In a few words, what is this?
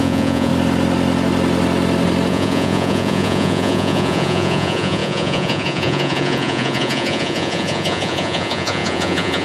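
van engine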